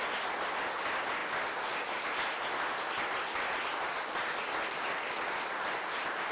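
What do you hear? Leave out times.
A roomful of seated people applauding steadily.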